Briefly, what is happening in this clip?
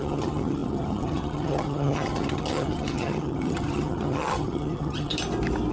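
A cardboard carton and box being handled in the hands, giving a few short sharp crinkles and taps.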